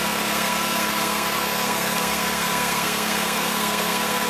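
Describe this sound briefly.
Gas-powered pressure washer's small engine running steadily at idle, a constant hum with a hiss over it.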